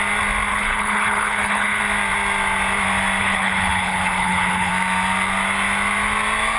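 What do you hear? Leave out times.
Honda CBR1000RR's inline-four engine through a full Akrapovic exhaust, heard from a camera mounted on the bike at track speed.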